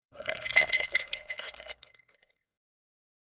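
Glass clinking: a quick run of bright clinks with ringing tones, starting just under half a second in and lasting about two seconds.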